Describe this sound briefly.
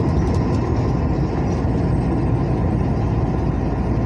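A motor vehicle driving at a steady pace along a highway: continuous engine and tyre noise.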